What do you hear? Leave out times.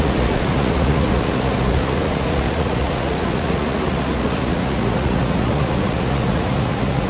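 Several carpet-drying air movers and dehumidifiers running together, drying out a water-damaged office: a steady rushing fan noise with a low motor hum underneath.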